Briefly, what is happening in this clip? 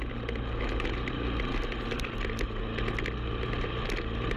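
Honda TRX450 ATV's single-cylinder four-stroke engine running under way on a dirt trail, its pitch shifting a little as the throttle changes.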